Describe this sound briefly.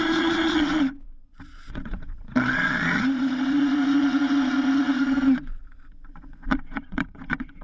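Power drill motor heard from a camera mounted on the drill body. It whirs in short trigger blips that rise and fall in pitch.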